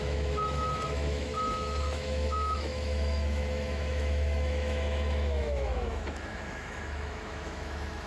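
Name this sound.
forwarder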